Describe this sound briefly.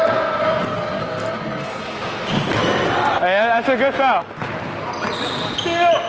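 Basketballs bouncing on a hardwood gym floor during a pickup game, with indistinct players' voices calling out over them.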